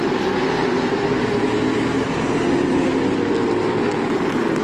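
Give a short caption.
A pack of Limited Late Model stock cars racing, their V8 engines running loud and steady at speed, with engine pitches rising and falling as cars pass.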